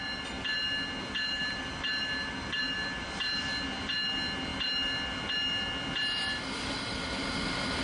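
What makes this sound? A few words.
train bell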